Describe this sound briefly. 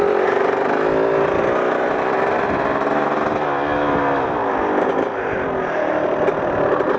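1994 Kawasaki KX 125's single-cylinder two-stroke engine running while the bike is ridden, its pitch rising and dropping back again several times as it is revved and shifted.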